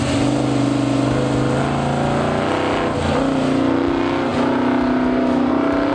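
Classic Chevrolet pickup's engine revving hard through an autocross course, its pitch rising and falling as it accelerates and eases off between cones.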